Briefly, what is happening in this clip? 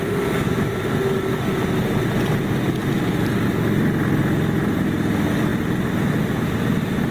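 Cockpit noise of a Piper PA-31 Navajo Chieftain's twin piston engines and propellers during the landing roll-out, a steady heavy hum that gradually eases.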